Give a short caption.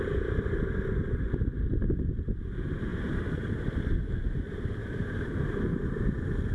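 Motor scooter engine running while being ridden, with steady road noise.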